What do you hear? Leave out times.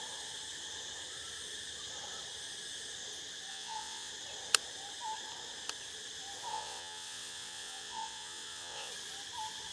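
Forest ambience: a steady high insect drone.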